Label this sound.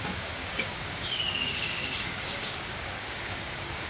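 knife cutting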